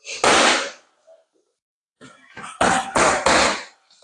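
Boxing gloves striking focus mitts: one punch about half a second in, then three quick punches near the end, each a sharp smack.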